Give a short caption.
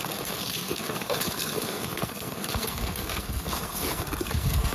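Footsteps of a group of hikers crunching on packed snow and ice, an irregular patter of many boot steps.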